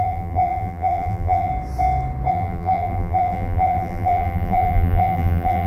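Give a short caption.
Japanese railroad crossing alarm ringing its repeated 'kan-kan' tone at a steady, even pace while the barriers are down, warning of an approaching train.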